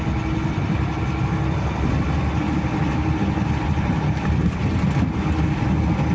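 Car engine running steadily as the car drives over a rough, stony dirt road, with a few sharp knocks and rattles from the car jolting about two-thirds of the way through.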